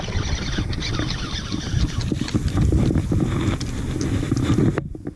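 Wind buffeting the microphone in an irregular low rumble, with scattered knocks and splashes as a fish is reeled in and swung from the water into the boat. The sound drops off suddenly near the end.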